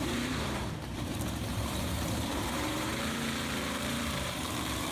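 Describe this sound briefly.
Monster truck engine running loud and revving, its pitch stepping up and down with the throttle, with several quick rising revs in the later part.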